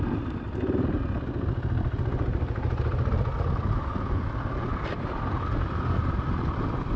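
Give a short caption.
KTM enduro dirt bike engine running under throttle on a ridge trail, heard from the rider's own bike along with a rushing noise.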